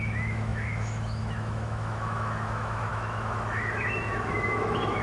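Small birds chirping in short, quick calls over a steady low hum and background hiss.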